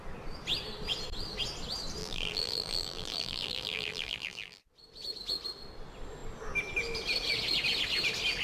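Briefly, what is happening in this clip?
Birdsong: several small birds chirping and trilling together in a busy chorus.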